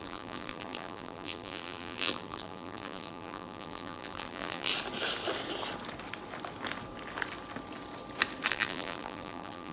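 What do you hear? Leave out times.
Crab shells being cracked and picked apart by hand while eating a seafood boil: scattered small cracks and clicks.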